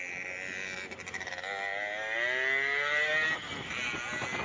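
Motorcycle engine speeding up on the road, its pitch rising smoothly for about two seconds from near the middle, over steady wind and road noise.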